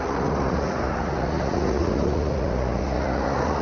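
Steady wind rush over the microphone of a moving bicycle, with road traffic; a car's engine and tyres come through in the middle as it passes.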